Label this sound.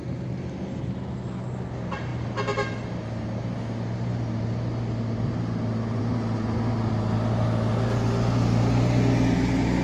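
truck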